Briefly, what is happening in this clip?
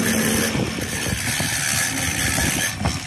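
Steady background noise with a few sharp knocks.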